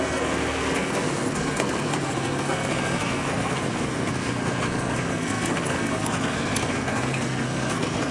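IZh Jupiter motorcycle with sidecar, fitted with a Jupiter-4 two-stroke twin engine, running under way. The engine note holds fairly steady, shifting a little in pitch as the revs change.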